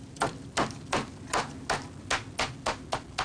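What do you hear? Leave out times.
Blade chopping a pile of earthworms on a board.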